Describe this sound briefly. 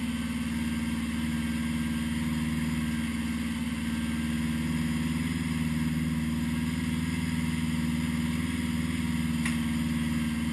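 1980 Honda GL1100 Gold Wing's flat-four engine idling steadily as it warms up after a cold start, running evenly on freshly synchronised carburettors.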